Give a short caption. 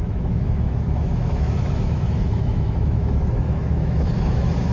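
Car driving, heard from inside the cabin: a steady low rumble of road and engine noise.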